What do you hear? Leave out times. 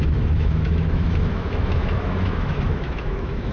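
Wind rumble on the microphone and tyre noise of a bicycle rolling along tarmac, steady and unbroken, with scattered faint light clicks.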